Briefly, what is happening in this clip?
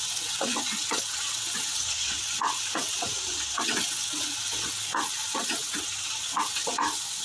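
Egg-coated cauliflower florets frying in hot oil in a kadai, a steady sizzle, while a wooden spatula stirs them, with irregular knocks and scrapes of the spatula against the pan.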